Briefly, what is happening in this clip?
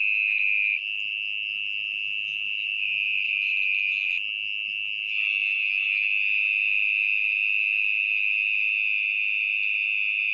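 Mole cricket singing from its burrow.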